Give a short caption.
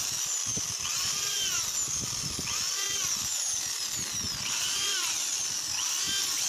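Corded electric drill boring into the edge of an MDF board, its whine rising and falling in pitch again and again as the motor speeds up and slows down.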